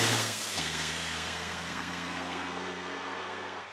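MAN racing truck's 13-litre single-turbo diesel engine driving away. It is very loud at first, then a little under a second in it drops to a steadier, lower drone that slowly fades.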